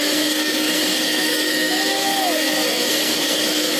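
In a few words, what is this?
vacuum cleaner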